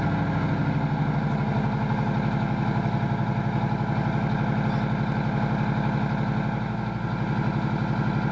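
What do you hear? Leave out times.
Type 90 tank's V10 turbodiesel engine.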